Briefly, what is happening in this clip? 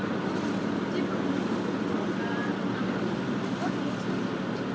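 A boat's engine running with a steady low hum while the boat motors.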